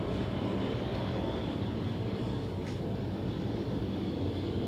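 Several mini sprint race cars' engines running at racing speed around the track, a steady blend of engine noise with no single car standing out.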